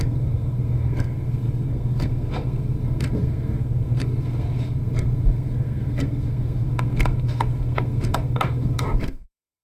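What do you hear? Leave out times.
Irregular sharp clicks and taps, like a pen tapping on a desk, over a steady low hum.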